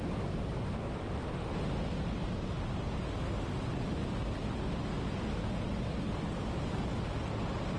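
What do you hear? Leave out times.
Piper Pacer light aircraft's engine and propeller running, a loud steady low drone.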